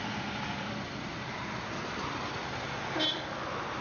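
Steady road traffic: motor vehicles running past on a busy road. A little over three seconds in there is one brief high-pitched sound.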